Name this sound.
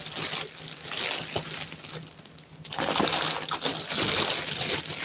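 packaging bag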